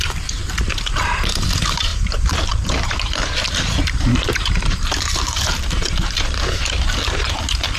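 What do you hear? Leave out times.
Several people chewing and crunching fried field rat, a steady scatter of small crunches and mouth clicks over a low rumble.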